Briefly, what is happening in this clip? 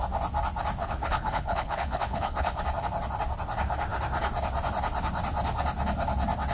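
Graphite pencil shading on drawing paper: faint, quick back-and-forth scratching strokes that run steadily.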